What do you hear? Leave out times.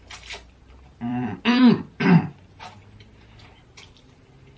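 Close-miked eating: noodles slurped from chopsticks and wet chewing with lip smacks and small clicks.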